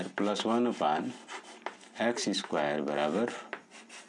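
Chalk scratching and tapping on a chalkboard as an equation is written, under a man's voice speaking Hindi.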